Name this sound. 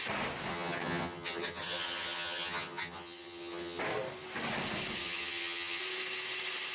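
CNC machining center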